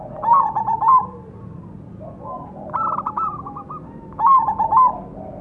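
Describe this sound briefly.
Zebra dove (perkutut) of the crossbred Bangkok type singing.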